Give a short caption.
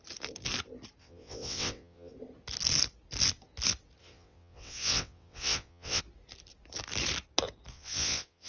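Small brush wet with alcohol scrubbing the water-damaged display circuit board of a Xiaomi 365 electric scooter: around twenty short scratchy strokes, unevenly spaced, as the bristles work the corrosion off the board.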